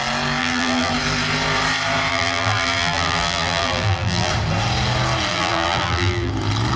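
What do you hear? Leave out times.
Mud racing truck engines revving hard, the pitch climbing and falling again and again as the trucks race through the mud.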